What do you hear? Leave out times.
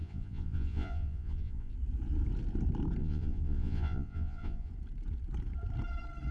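Mountain bike ridden fast down a rocky dirt trail, heard from a rider-mounted action camera: a steady rush of wind and tyre noise with knocks and rattles as the bike rolls over rock. A high-pitched whine from the bike comes and goes several times.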